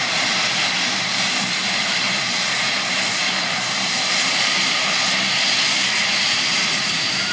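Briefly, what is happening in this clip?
Boeing 737's CFM56 turbofan engines running at taxi power as the airliner rolls past: a steady jet whine over an even rush of engine noise.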